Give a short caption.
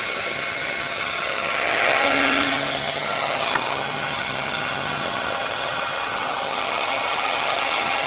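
Hot-air heat gun blowing steadily on heat-shrink tubing over a soldered wire splice: an even hiss with a faint whine, swelling briefly when the nozzle is moved.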